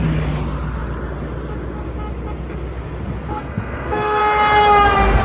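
Highway traffic passing close by, with a heavy vehicle's engine rumble at the start. About four seconds in, a passing vehicle sounds one long horn blast, its pitch dropping slightly as it goes by.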